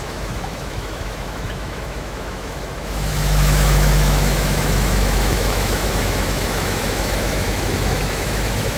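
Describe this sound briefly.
Floodwater rushing across a street while cars drive through it, tyres splashing and throwing up spray over a low engine hum.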